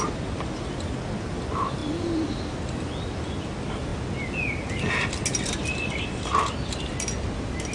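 Scattered short bird chirps and calls over a steady low rumble of wind, with a few faint sharp clicks in the second half.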